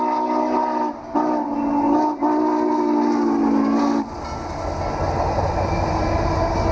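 Norfolk & Western J-class No. 611 steam locomotive blowing its chime whistle as it passes, one long blast broken twice by brief gaps, cutting off sharply about four seconds in. Then the low rumble of the train's wheels as the passenger cars roll by.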